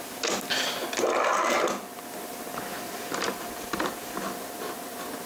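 Bar clamps being set and tightened on a glued-up board panel: a sharp knock, then a short scraping rattle about a second in as a clamp is worked along its bar, then a few light clicks.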